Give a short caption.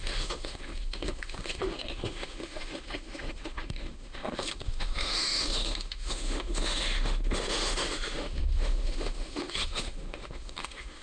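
Crunching and chewing of crispy fried chicken coating, with repeated bites and meat being pulled apart, in many irregular crackly strikes.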